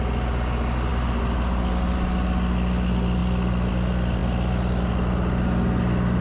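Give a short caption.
Tractor engine running steadily under load, driving a PTO-powered sawmill and its hydraulics: a continuous mechanical drone.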